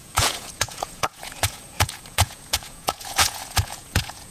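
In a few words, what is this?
chopping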